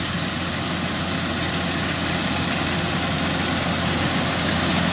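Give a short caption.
Kubota DC-105X combine harvester running steadily while cutting rice, a continuous low engine drone.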